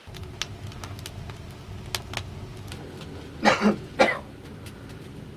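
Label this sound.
cough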